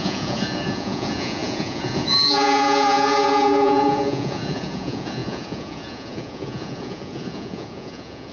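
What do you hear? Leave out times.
Train passing through a station: running and wheel noise builds up.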